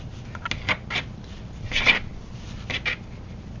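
Fabric rustling and rubbing in short strokes as a strip of fabric loops is pulled and pushed along a needle and thread to gather it, the loudest stroke about two seconds in.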